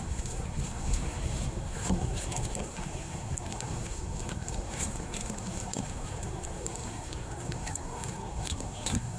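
Steady low rumble of wind and water around a small fishing boat at sea, with a few sharp knocks and clicks, the loudest about two seconds in.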